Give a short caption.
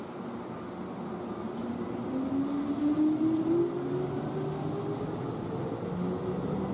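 Keihan 8000 series electric train pulling away: the traction motors' whine climbs in pitch as it accelerates, over a constant rumble of wheels on rail.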